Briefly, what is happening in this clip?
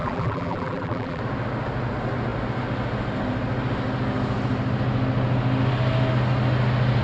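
Class 66 diesel-electric locomotive hauling a container freight train: a steady diesel engine drone that grows louder as the train approaches.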